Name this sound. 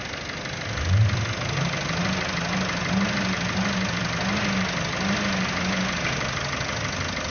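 diesel engine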